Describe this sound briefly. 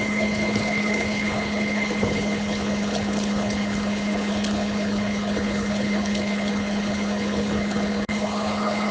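Electric stand mixer running steadily, its wire balloon whisk beating butter into an egg yolk and sugar syrup mixture to make French buttercream (crème au beurre). The motor gives a constant hum with a strong low tone.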